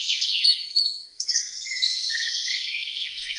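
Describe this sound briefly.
Songbirds singing.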